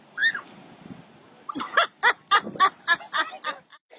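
A single short, high-pitched vocal call that rises and falls, then a quick run of about eight pitched calls, about four a second, stopping just before the end.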